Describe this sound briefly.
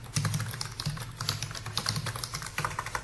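Fast typing on a computer keyboard at about 90 words a minute: a rapid, steady stream of key clicks over a low steady hum.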